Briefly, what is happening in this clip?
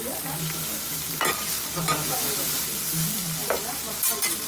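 Food sizzling steadily on a large hot iron teppan griddle, broken by sharp metal clacks and scrapes of spatulas and steel dome lids against the griddle.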